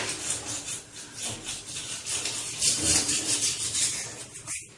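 Toothbrush bristles scrubbing back and forth over a dog's teeth, a scratchy rubbing in quick repeated strokes, several a second.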